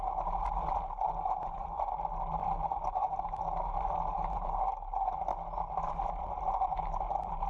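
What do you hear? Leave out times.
Steady rumble of bicycle tyres rolling over asphalt, with wind, picked up by an action camera mounted on the handlebars of a child's bike.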